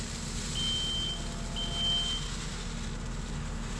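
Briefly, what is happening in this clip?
Compact track loader's diesel engine running steadily while its bucket pours turkey grit into a tile trench.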